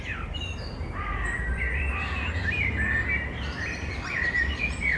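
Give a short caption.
Birds chirping over a low rumble.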